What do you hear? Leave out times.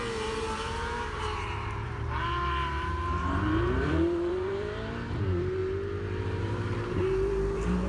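Several Ferrari sports cars accelerating hard one after another, their engine notes climbing through the revs and dropping back sharply at each upshift, with two or more engines overlapping at times.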